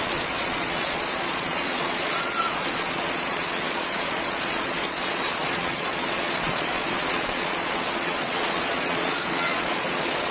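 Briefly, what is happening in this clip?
Heavy rain pouring down in a steady, unbroken roar, drumming on corrugated metal roofs.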